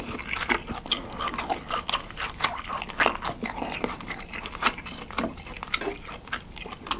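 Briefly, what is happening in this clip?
Close-up chewing of pan-grilled cheese dipped in condensed milk.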